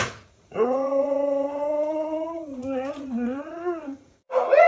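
Siberian huskies 'talking'. After a short sharp burst at the very start, a husky gives a long, wavering woo-woo howl lasting about three and a half seconds. After a brief pause comes a second, louder howl that rises and then falls.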